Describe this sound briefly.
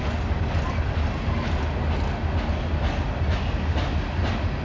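Loaded coal train cars rolling past with a steady low rumble and a rapid, repeated clicking of wheels over the rail joints.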